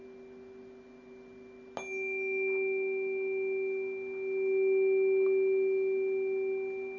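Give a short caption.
A tuning fork's pure steady tone rings softly.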